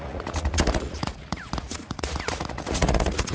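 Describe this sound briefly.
Battle gunfire from a film soundtrack: rapid automatic-weapon bursts and shots, close together.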